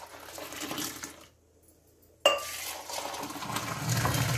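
Milk coffee being poured back and forth between vessels to froth it: liquid pouring and splashing with light clinks of metal. It stops for about a second partway through, then goes on.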